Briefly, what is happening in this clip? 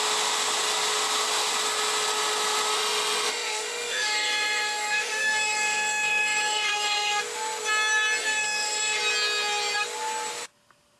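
Handheld router running at speed with a steady high whine while cutting half-blind dovetails in drawer stock along a dovetail jig.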